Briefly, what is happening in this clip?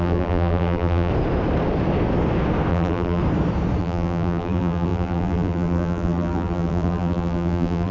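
Go-kart engines running on an indoor track: a steady drone echoing in the hall.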